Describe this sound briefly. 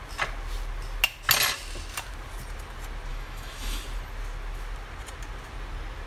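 Handling noise from a laptop's bottom case being moved about on bubble wrap: scattered clicks and a few brief crinkling rustles over a steady low rumble.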